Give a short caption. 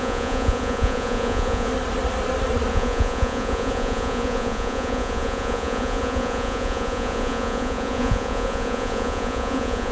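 Steady buzzing hum of a freshly collected honeybee swarm crowding a hive entrance and walking in, a low hum with a higher overtone.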